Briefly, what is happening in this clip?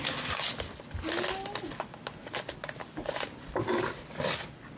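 Paper seed packets rustling and crinkling as they are handled and shuffled on a table, with scattered light clicks and taps.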